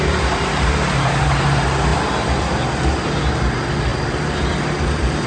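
A steady low mechanical hum and rumble, like a running engine or nearby motor traffic, with no distinct events.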